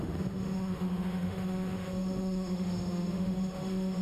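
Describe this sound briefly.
Electric motors and propellers of a small multirotor camera drone, recorded from on board: a steady buzzing hum that wavers slightly in pitch, with wind rushing over the microphone.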